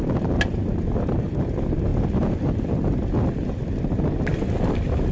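Mountain bike ride over brick paving and onto a dirt track: wind buffeting the microphone over the rumble of the tyres, with two sharp clicks, about half a second in and near the end.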